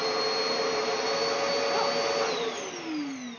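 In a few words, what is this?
vacuum cleaner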